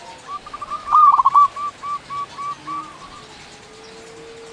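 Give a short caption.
Zebra dove (perkutut) singing loudly: phrase after phrase of rapid, stuttering cooing notes with short pauses between.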